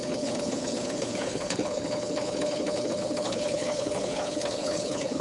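Ridgid K9-204 FlexShaft drain cleaner, driven by a drill, running with its cable spinning inside the kitchen sink drain line. It makes a steady motor whine with quick, irregular ticking as the cable knocks against the pipe.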